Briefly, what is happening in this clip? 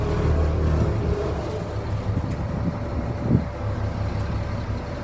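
A 1999 GMC C7500 grain truck's engine idling steadily.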